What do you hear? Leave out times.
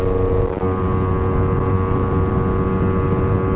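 Suzuki Raider F.i 150's single-cylinder four-stroke engine under the rider, running at a steady cruising speed.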